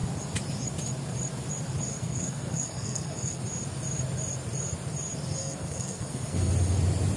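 An insect chirping in a high, even pulse of about two to three chirps a second, stopping about six seconds in, over a low rumble that grows louder near the end.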